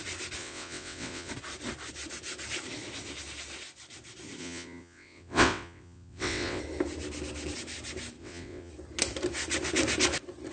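A wool dauber rubbed over leather in quick back-and-forth strokes, working in neatsfoot oil. There is one sharp knock about five and a half seconds in, then more rubbing as the wool is worked between the hands, with a fast run of strokes near the end.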